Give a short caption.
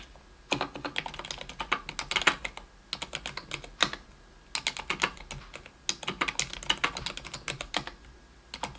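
Typing on a KBDfans Tofu 65% aluminium keyboard with lubed Aliaz 60g silent tactile switches, an aluminium plate and Cherry-profile PBT keycaps.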